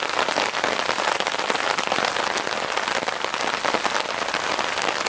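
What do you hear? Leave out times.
Steady rain falling on a wet gravel forecourt and into puddles, an even, unbroken hiss.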